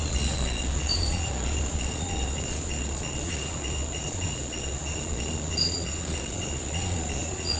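Steady insect chorus, a continuous high-pitched trilling with a faint even pulsing beneath it. Three brief high chirps come through it, about a second in, near six seconds, and near the end.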